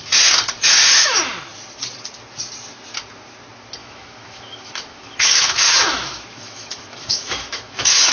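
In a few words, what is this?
impact wrench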